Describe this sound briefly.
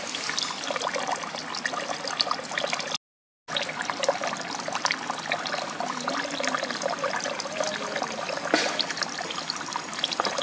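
Steady trickling, splashing water.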